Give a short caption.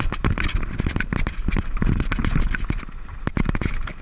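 Mountain bike riding fast down a rocky trail: a continuous clatter and rattle of the tyres and bike over loose stones, dense irregular knocks over a steady low rumble.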